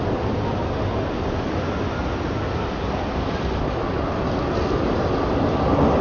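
Steady low rumble of city street traffic, growing louder over the last few seconds as a tram approaches along the rails.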